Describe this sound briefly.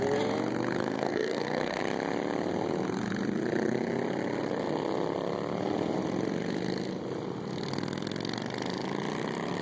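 A procession of motorcycles, sport bikes and cruisers, accelerating past one after another. Each engine's pitch rises as it revs up, so the rising sweeps overlap continuously.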